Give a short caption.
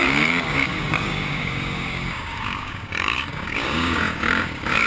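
Dirt bike engine heard from the rider's helmet camera, revving up and down through the gears as the bike rides along.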